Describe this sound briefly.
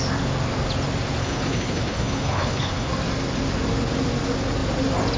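Outdoor garden ambience: a steady high-pitched insect drone under a faint low hum, with occasional short bird chirps.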